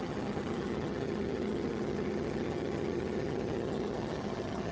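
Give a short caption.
Engine running steadily at an even speed: a loud, constant drone.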